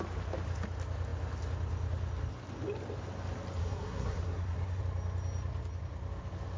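A boat's engine running with a steady low drone that eases briefly about two and a half seconds in, heard from on deck.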